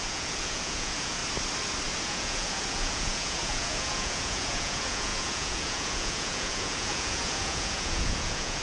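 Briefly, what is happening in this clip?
Waterfall pouring down a rock face: a steady rush of falling water.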